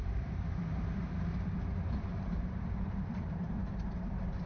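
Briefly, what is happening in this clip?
Diesel engine of a 2021 Spartan Metro Star fire engine running steadily while driving, with road and wind noise from a camera mounted outside the truck.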